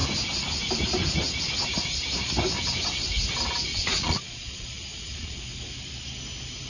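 Cicadas singing in a dense, pulsing high-pitched chorus that cuts off abruptly about four seconds in, leaving a quieter steady high buzz.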